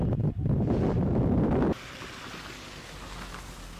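Wind buffeting the microphone with a loud, low rumble that cuts off abruptly about halfway through, leaving a quieter, steady outdoor hiss.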